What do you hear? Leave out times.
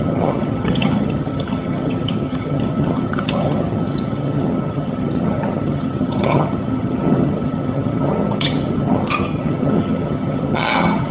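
Close-up eating sounds: soft chewing, lip smacks and small wet clicks while grilled chicken wings are eaten by hand.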